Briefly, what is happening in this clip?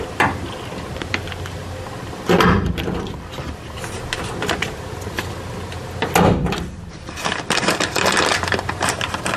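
Handling noises from wiring being fitted into a washing machine's frame.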